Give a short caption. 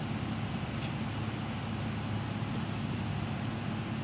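Steady low rumble of city background noise, traffic and a mechanical hum.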